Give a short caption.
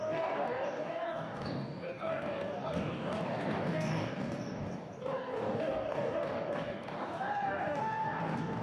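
A basketball dribbling and bouncing on a hardwood gym floor during a youth game, with voices of coaches, players and spectators calling out.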